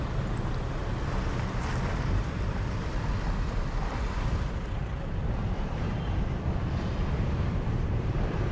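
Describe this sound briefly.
Steady wind rumble on the microphone of a camera moving along a street, with vehicle and traffic noise underneath.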